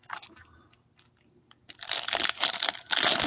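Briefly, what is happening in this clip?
A 2021 Bowman Chrome baseball card pack's wrapper being torn open and crinkled in the hands.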